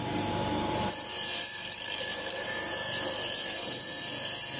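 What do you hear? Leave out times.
Bench grinder's wheel grinding an iron hammer head: a rasping hiss over the machine's steady high whine. The grinding breaks off briefly several times.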